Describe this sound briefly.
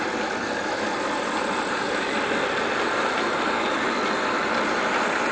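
Z-scale model freight train running on the track behind a Z-Modellbau SBB Ee 3/3 model locomotive: a steady whir of many small wheels rolling on the rails and the locomotive's small electric motor.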